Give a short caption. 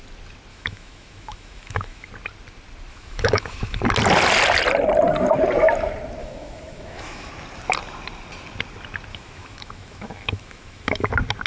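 Seawater sloshing and splashing against a camera at the surface of the ocean.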